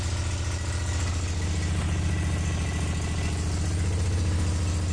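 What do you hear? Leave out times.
Kawasaki FR691V V-twin engine on a Dixie Chopper zero-turn mower idling steadily, freshly started.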